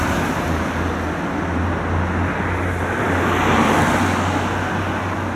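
Road traffic on wet asphalt: car tyres hissing on the wet road over a low engine hum, swelling as a car passes about three and a half seconds in.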